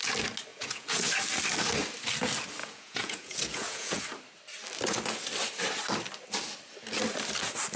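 Cardboard shipping box being opened by hand: irregular scraping and crackling as the flaps are pulled back, with plastic garment bags crinkling once the box is open near the end.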